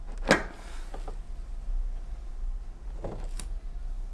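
Two knocks or clatters, a loud one about half a second in and a weaker one a little after three seconds, over a steady low hum.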